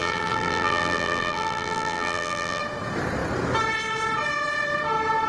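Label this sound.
fire engine siren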